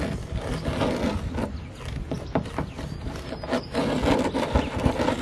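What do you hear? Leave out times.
Plastic hose nozzle of a toy street sweeper scraping and rustling through a pile of loose debris on a wooden tabletop, over a steady low hum.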